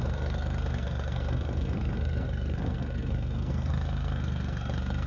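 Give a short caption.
Turbocharged 2.2-litre 20-valve Audi five-cylinder (AAN) engine idling.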